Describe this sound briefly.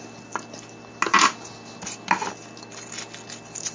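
Hand-carving a pine spoon: a run of short, dry scratching strokes of a blade on the wood.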